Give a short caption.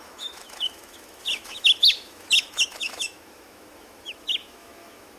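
House finch call notes.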